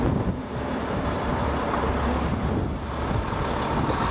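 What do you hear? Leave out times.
Street traffic noise.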